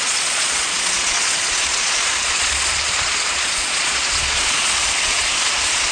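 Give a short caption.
Sliced bell peppers sizzling in a frying pan over a campfire.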